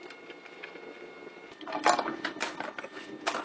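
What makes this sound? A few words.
wood handling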